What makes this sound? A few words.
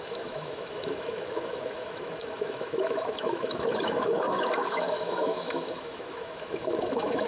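scuba bubbles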